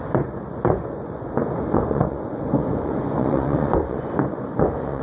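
Aerial fireworks shells bursting: a dozen or so sharp bangs at irregular intervals, several in quick succession near the end.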